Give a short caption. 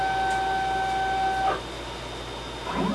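Xylotex stepper motors driving a home-built CNC router's lead screws as the axes are jogged on a first test run.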